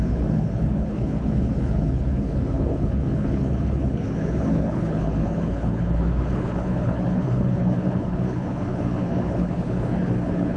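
Seaplane's turboprop engine running steadily at low power, heard from inside the cabin as the floatplane taxis on the water: an even, unbroken low hum.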